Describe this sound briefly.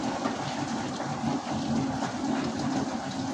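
Steady rain falling, a constant even hiss of many drops with no let-up.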